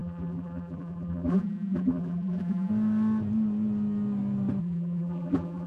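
Honda Civic EP3's K20 four-cylinder engine running at steady revs while driving. The note dips briefly about a second in, then falls in pitch near the end, with a few sharp clicks in between.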